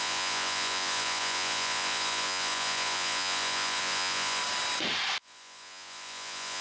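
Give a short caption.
Steady in-flight cabin noise of a Cessna Skylane single-engine light airplane: engine and wind noise as an even hiss, with a faint steady whine.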